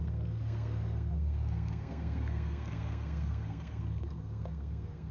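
A steady low rumble with an even hiss over it.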